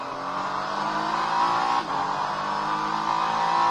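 Acura NSX GT3 race car's twin-turbo V6 heard from inside the cockpit, accelerating with its pitch rising, then upshifting about two seconds in and again near the end.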